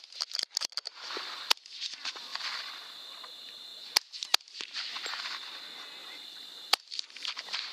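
Sharp clicks and knocks from the rifle and its scope-mounted camera being handled and swung, over a hiss and a steady high insect buzz.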